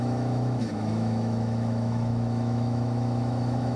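Turbocharged diesel engine of a tuned Toyota Innova pulling hard under full-throttle acceleration, heard from inside the cabin. It holds a steady, deep engine note, with a brief dip in the note about a second in.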